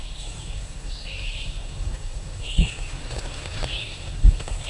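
Footsteps walking slowly through dry leaf litter on a forest floor, a few dull thuds with light rustling, while birds call in the background.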